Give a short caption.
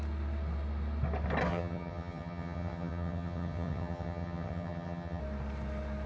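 Hydraulic excavator's diesel engine running steadily under load.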